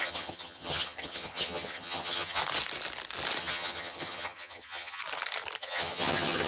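Plastic bags crinkling as hands rummage through a large clear bag packed with small resealable bags of diamond painting drills, an irregular crackle that eases briefly about four seconds in.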